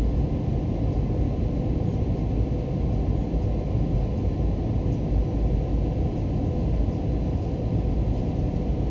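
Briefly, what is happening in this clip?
Steady low rumble of an Airbus A321 in flight on approach: engine and airflow noise picked up through the cabin window by a camera fixed to it, with a faint steady hum running through it.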